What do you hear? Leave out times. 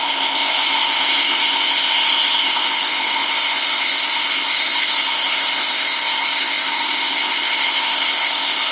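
Electric winch motor on a small truck-mounted crane running steadily while hoisting a load of about 60 kg, a loud even whine.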